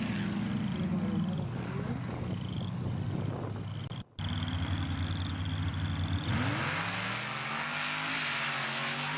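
Off-road drag-racing truck engines running, then a pair of race trucks sitting on the line with a high steady whine. About six and a half seconds in they launch at full throttle: engines revving hard under a loud rush of flung dirt.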